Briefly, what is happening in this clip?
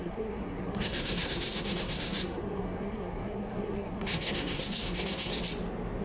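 A handheld block of 220-grit sandpaper is rubbed rapidly back and forth along the primed MDF edges of a small plaque.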